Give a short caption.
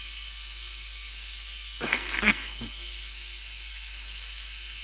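Heat gun switched on.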